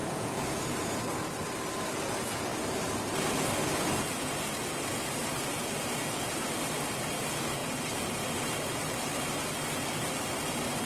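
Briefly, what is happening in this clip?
Food-processing plant machinery running.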